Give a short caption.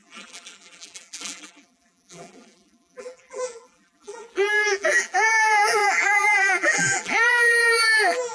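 A toddler whining and crying.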